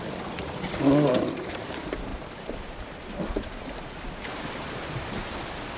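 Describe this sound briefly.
Seawater trickling and sloshing in a plastic bait bucket as it is hauled up the rocks on a rope and handled, over a steady wash of shore waves and wind on the microphone.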